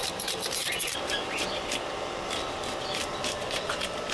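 Knife scraping and cutting at a whole yellowtail snapper on a wooden cutting board while the fish is being cleaned: a quick, irregular run of short scrapes and clicks.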